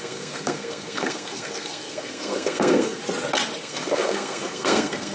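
A Mackie mixer being turned over and set down on a wooden workbench: a series of knocks and clicks, the loudest in the second half, over a steady hiss.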